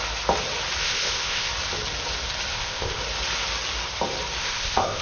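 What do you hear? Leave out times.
Chopped onion sizzling in hot oil in a metal pan while a wooden spoon stirs it.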